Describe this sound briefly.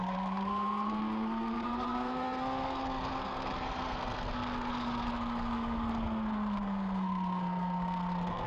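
Motorcycle engine running on the road, its pitch slowly rising and falling with the throttle through the bends.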